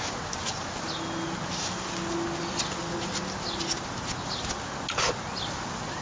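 Small birds chirping in the background over steady low noise, with one brief sharp noise about five seconds in.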